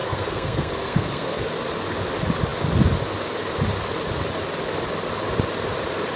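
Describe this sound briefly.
Steady rushing background noise, like air moving past the microphone, with a few soft low thumps scattered through.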